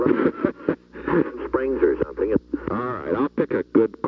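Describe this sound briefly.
Men's voices talking over a telephone line, from a recorded 1973 White House phone call, thin and telephone-quality.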